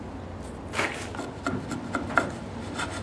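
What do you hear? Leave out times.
Steel chisel scraping and paring wood, hollowing the blade recess in one half of a wooden knife sheath.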